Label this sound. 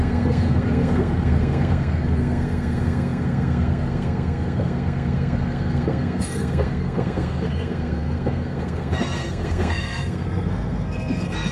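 passenger train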